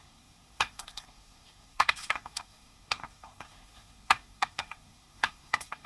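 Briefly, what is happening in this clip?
Irregular sharp clicks and taps, often several in quick succession, from hands working the thread and tools at a fly-tying vise while a thread body is wound on a hook.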